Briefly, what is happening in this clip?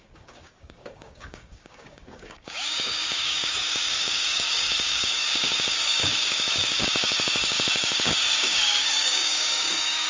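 Cordless drill boring into a green coconut.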